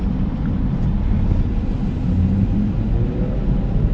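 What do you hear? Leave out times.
Car engine idling, heard from inside the cabin as a steady low hum.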